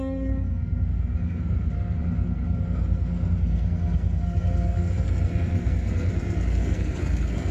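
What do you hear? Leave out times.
Level crossing warning bell ringing as a lashup of TasRail DQ class diesel locomotives approaches.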